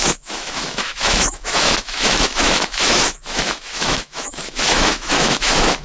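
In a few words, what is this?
handling noise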